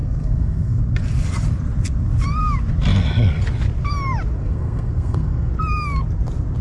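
Young kittens, about 25 days old, mewing three times in short high-pitched mews, the second falling in pitch, with a few soft scuffles as they scramble on a blanket in a cardboard box. A steady low rumble runs underneath.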